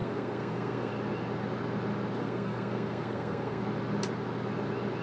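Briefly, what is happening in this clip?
Steady low electrical hum from a Lee lead melting pot's heating element held at temperature by a PID controller.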